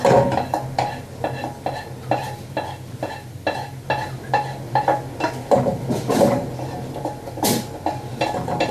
My kitchen, Reading, UK - Making dinner - Turkey Curry
I was thinking all day yesterday about everyday sounds, and had been too much on my computer all day long. To distance myself from the screen, I decided to take pleasure in making the dinner (as I often do). Standing in the kitchen I wondered how many countless times have I listened to this combination of Mark and his children chatting in the other rooms, the noise of the dishwasher, and all of the little culinary noises which result from preparing our food. This is the soundscape of my home. There is no sound I like better, the moment my key is in the door and I hear the familiar warm, woody acoustics of this place, I feel safe and happy and loved. This the soundtrack of a totally normal, completely uneventful Monday night making a curry. It is the most mundane and precious collection of little sounds I can imagine - the sound of the compost bin as I clack it open with my foot, the lovely round dings the saucepans that we bought a few years ago make when I stir in them.